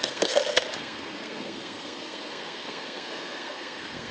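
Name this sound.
background noise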